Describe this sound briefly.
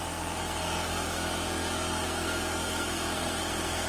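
Electric angle grinder with a surface prep pad running steadily, stripping surface rust from a sheet-steel seat pan.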